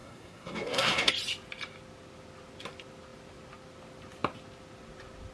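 Hands handling the hard plastic body of a Kärcher WV2 window vacuum and its charger cable: a short burst of rubbing and scuffing about a second in, then a few light clicks, the sharpest a little after four seconds.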